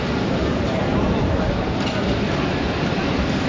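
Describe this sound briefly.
Wind buffeting the microphone with a steady low rumble, over the background chatter of people in an open area.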